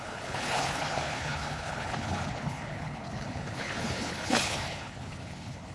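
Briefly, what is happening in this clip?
Small waves lapping and washing onto a pebbly sand beach on a calm sea.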